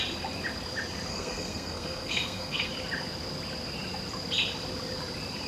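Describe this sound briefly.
Woodland ambience.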